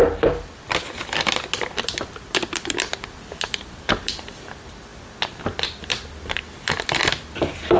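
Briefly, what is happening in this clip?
A spatula scraping and tapping thick chocolate batter from a bowl into a piping bag, in scattered soft clicks and scrapes.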